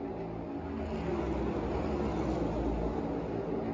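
The V8 engines of a pack of NASCAR Cup Series cars running past the grandstand. They grow louder about a second in, then ease off near the end as the field goes by.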